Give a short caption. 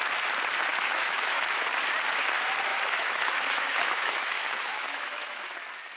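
Audience applauding steadily.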